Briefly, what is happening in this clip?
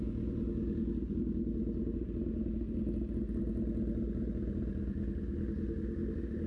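Honda CBR1000RR inline-four engine idling steadily through an aftermarket SC-Project exhaust.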